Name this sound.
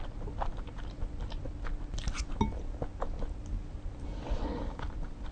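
noodle slurping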